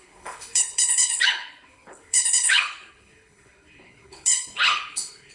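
A squeaky toy ball is squeezed in quick bursts of squeaks, and each burst is answered by a high-pitched yap from a Yorkshire terrier puppy, about four times over.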